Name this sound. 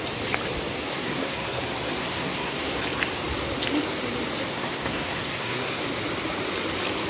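river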